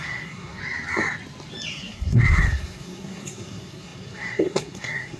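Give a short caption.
Crows cawing repeatedly, short calls in loose runs.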